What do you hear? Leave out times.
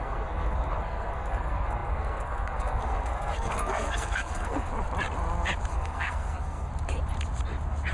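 Dogs playing outdoors, giving short yips and whines.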